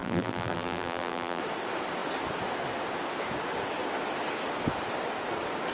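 Steady rush of a fast mountain river, the Alaknanda, as an even hiss of flowing water, with a brief low rumble at the very start.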